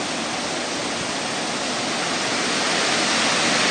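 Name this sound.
background noise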